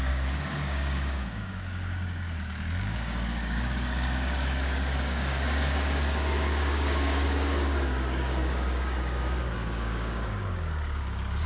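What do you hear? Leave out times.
Kubota R520 compact wheel loader's diesel engine running under load while it scoops and dumps mulch. Its pitch dips and recovers several times as the operator works the bucket and changes direction.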